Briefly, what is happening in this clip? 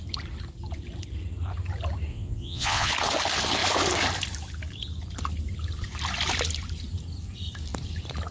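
Pond water splashing and sloshing as a cast net is gathered and worked by hand in waist-deep water, with a few louder splashes.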